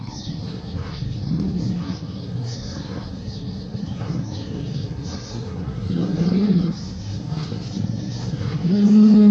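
Small birds chirping throughout, with a low, pitched groan three times: around two seconds in, around six seconds in, and loudest near the end. The groans fit the sick water buffalo, a pneumonia case.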